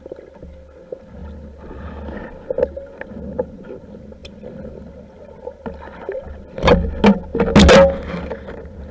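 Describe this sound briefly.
Muffled underwater sound picked up by a speargun-mounted camera: a steady murky water noise with a faint steady tone, broken by scattered knocks of the gun and spear shaft against the camera.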